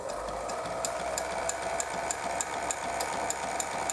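Sailrite Ultrafeed LSZ-1 portable walking foot sewing machine starting up and running steadily, stitching a strip of leather piping closed under its built-in cording foot: a motor hum with the needle and walking feet ticking about four stitches a second.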